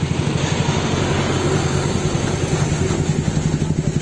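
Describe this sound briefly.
A vehicle engine idling close by.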